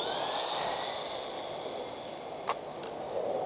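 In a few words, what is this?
RC car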